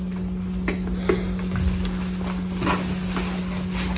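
Scattered clicks and rustles of a parcel's packaging being cut and opened by hand, over a steady low hum.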